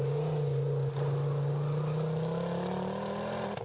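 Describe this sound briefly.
Ford Focus RS with a Milltek aftermarket exhaust driven hard: the engine and exhaust note climbs with the revs and drops sharply at each upshift, several times over, with a slower fall and long climb in between.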